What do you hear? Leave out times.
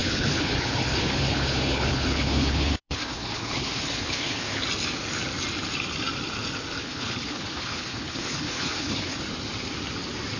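Road traffic on wet asphalt: tyres hissing on the wet road under a low engine hum.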